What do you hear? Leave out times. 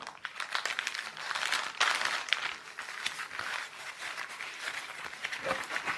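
Plastic packaging rustling and crinkling as it is unwrapped by hand, a steady run of small irregular crackles.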